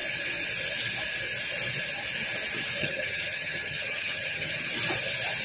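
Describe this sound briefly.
Tap water running steadily into a stainless steel sink. Over it, hands squeeze and swish soapy sponges in thick foam.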